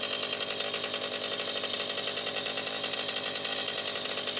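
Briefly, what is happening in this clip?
Stella moped's small single-cylinder engine running fast on the stand.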